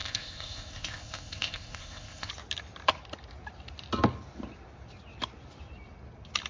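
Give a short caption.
Aerosol spray-paint cans spraying paint in short bursts, a thin hiss with brief gaps. Scattered clicks and knocks run through it.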